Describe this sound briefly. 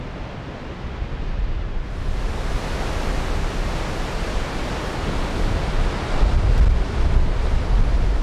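Wind and ocean surf hiss, with a low rumble of wind buffeting the microphone.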